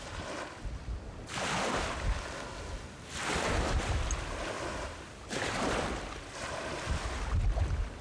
井垵里, Magong City - Small beach
Wave and tidal, Small beach
Zoom H6 + Rode NT4